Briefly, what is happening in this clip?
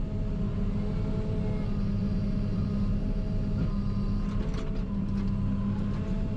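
JCB 48Z-1 mini excavator heard from inside the cab: its diesel engine running steadily under load, with a hydraulic whine that rises and falls in pitch as the controls are worked.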